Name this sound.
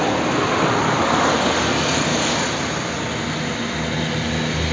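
traffic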